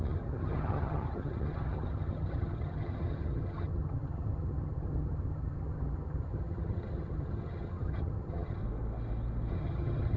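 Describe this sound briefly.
Road noise inside a moving car: a steady low engine and tyre drone.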